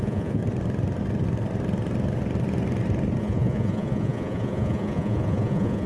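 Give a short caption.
Engine of a small wooden fishing boat running steadily while under way, with an unbroken low hum.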